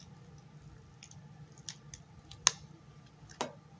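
Mostly near silence, with a few faint short clicks as a clear silicone mold is flexed and a cured resin charm is popped out of it; the sharpest click comes just under three seconds in, another about a second later.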